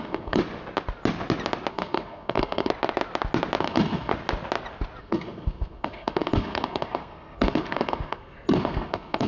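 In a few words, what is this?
fireworks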